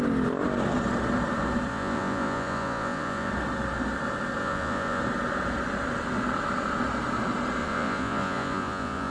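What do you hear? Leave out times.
Motorcycle engine running under way, its pitch rising and falling with the throttle.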